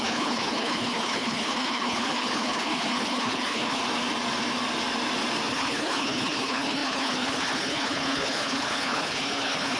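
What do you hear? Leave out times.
Compressed-air spray gun shooting mortar onto a concrete wall: a loud, steady rushing hiss.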